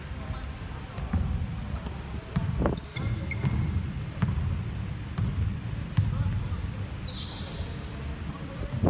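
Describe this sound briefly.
A basketball being dribbled and bouncing on a wooden gym floor, with repeated thuds from the ball and players' feet throughout. Short high sneaker squeaks come often, and there are a couple of sharp knocks.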